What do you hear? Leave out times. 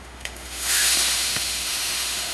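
Dry little millet grains being poured from a plastic packet into a small steel cup, a hissing rush of grain that comes in several short pours, with a few light clicks.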